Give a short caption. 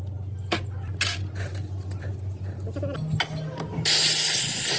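Handheld sandblasting gun blasting the cast engine side cover of a Minsk 125 motorcycle.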